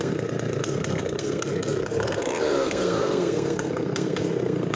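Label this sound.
chainsaw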